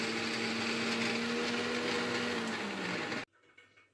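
Electric mixer grinder running at full speed, its steel jar grinding ginger and onion into a curry paste. The motor's hum dips slightly in pitch, then the sound cuts off abruptly about three and a half seconds in.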